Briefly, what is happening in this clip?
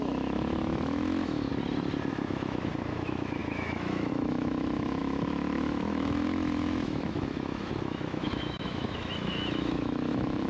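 Kawasaki KLR650 single-cylinder four-stroke dirt bike engine running under way, its pitch dropping and climbing again several times as the throttle is rolled off and opened.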